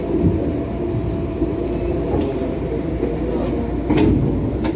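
Inside a Tokyo Metro 6000 series commuter car: the car's equipment drones and hums steadily with a few steady tones. One knock comes about four seconds in.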